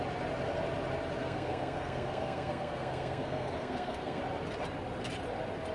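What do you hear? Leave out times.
Tractor engine running with a PTO-driven muck spreader working, flinging manure.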